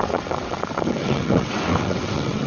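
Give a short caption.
Wind buffeting the microphone on the deck of a sailing yacht under way, with the rush of sea water along the hull and small scattered knocks.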